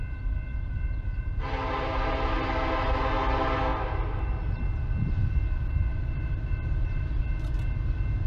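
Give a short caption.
Freight locomotive's multi-chime air horn sounding the grade-crossing signal: two long blasts, a short one.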